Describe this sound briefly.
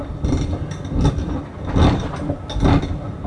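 Parkside cast-iron bench vice being wound open by its handle.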